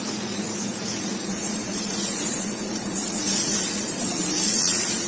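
Thin batter sizzling on a hot frying pan as it is spread out in a spiral with a ladle, a steady hiss that swells and eases a little.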